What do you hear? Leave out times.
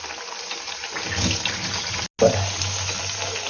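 Besan-battered potato slices deep-frying in hot oil in a kadai, a steady sizzle with small crackles.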